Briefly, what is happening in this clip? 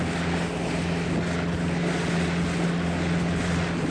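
Small fishing boat's engine running steadily underway, a low even hum under heavy wind buffeting on the microphone and water rushing past the hull.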